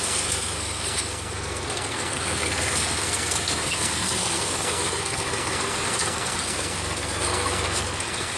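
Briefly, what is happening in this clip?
IMT 539 tractor's three-cylinder diesel engine running steadily.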